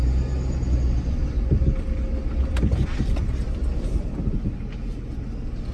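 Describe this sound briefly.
Steady low rumble of a vehicle's engine and tyres, heard from inside the cab while driving slowly.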